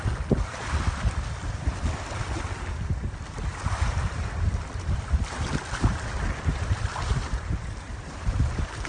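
Wind buffeting the microphone with a gusty low rumble, over small estuary waves washing and lapping against the shore in swells every couple of seconds.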